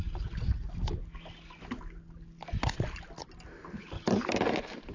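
Small boat at sea: water lapping against the hull with wind on the microphone, a sharp knock about three seconds in and a louder burst of clattering noise near the end.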